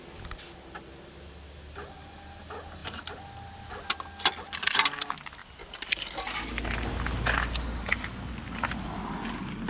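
Pay-and-display parking ticket machine whirring and clicking as it prints and issues a ticket. About six and a half seconds in, a louder low rumble takes over, with a few sharp clicks near the end.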